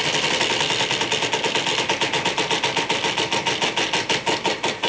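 Game-show prize wheel spinning, its pegs clicking rapidly against the pointer; the clicks slow steadily as the wheel winds down.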